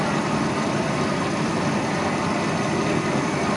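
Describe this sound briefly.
Steady low background noise, even throughout, with no distinct events.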